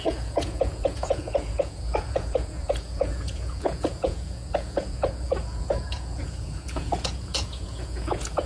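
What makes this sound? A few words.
chicken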